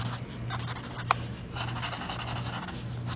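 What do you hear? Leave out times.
Sharpie felt-tip marker rubbing and scratching across sketchbook paper in many short strokes and a few longer sweeps, inking and filling in solid black areas, under a faint low steady hum.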